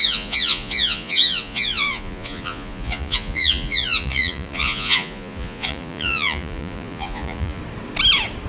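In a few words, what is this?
parakeet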